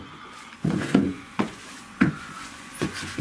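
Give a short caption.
Handling noise from a large thin wall panel being gripped and shifted: dull scraping and rubbing, with about eight sharp knocks and taps scattered through.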